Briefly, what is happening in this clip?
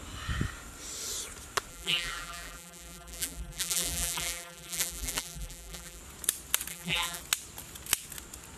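Handling noises: a run of sharp clicks and snaps of twigs and sticks being handled and laid.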